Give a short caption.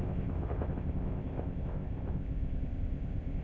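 Freight cars rolling past close by: a loud, steady low rumble of steel wheels on rail, with a few brief sharp clicks.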